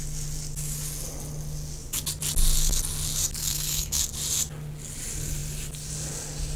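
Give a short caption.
Multi-blade cartridge razor scraping in short strokes over a lathered scalp.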